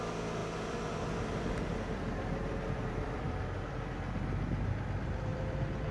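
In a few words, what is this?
tractor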